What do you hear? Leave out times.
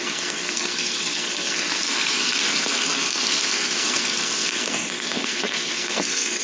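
Sliced red onions sizzling as they fry in a cast-iron skillet, stirred with a wooden spatula.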